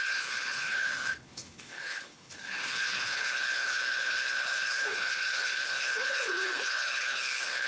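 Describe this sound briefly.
Andis Endurance detachable-blade dog clipper running with a steady high hum as it clips a dog's coat.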